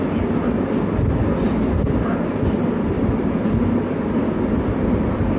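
Steady low rumbling background noise, with faint scratches of a pencil sketching on paper.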